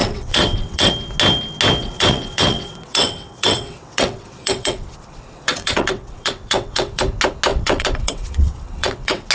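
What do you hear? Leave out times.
Light metallic clicks and clinks of bolts and tools being worked.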